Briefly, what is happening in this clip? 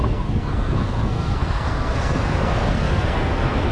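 Sea surf breaking and foam washing up a sandy shore at the water's edge, with wind buffeting the microphone as a steady low rumble.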